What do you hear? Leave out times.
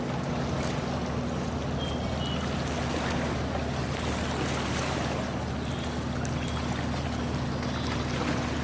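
Boat motor running at a steady cruising hum, with water rushing and splashing along the hull as the boat moves through calm water.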